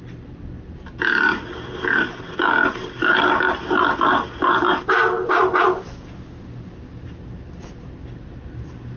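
Dachshund making a quick run of about ten short vocal sounds over some five seconds, which then stop.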